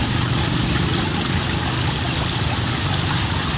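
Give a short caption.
Steady trickle of flowing stream water.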